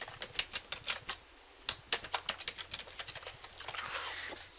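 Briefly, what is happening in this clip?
Typing on a computer keyboard: a quick, irregular run of key clicks with short pauses between bursts.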